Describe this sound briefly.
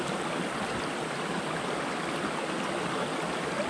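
Shallow rocky stream flowing over and between boulders: a faint, steady babble of water.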